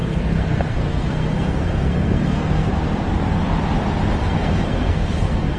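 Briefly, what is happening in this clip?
City street traffic on wet roads in the rain: a steady wash of rain and tyre noise.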